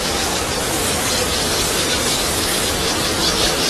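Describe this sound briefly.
Insects chirring: a faint, high-pitched, fast-pulsing trill in long spells with short breaks.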